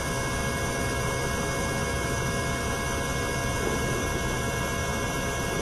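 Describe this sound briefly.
Steady electrical hum from running ultrasonic test equipment.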